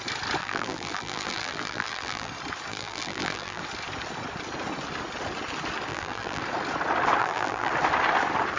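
Wind buffeting the microphone of a moving electric scooter, over a rough rumble of small tyres on a patched concrete path. A louder rush swells for about two seconds near the end.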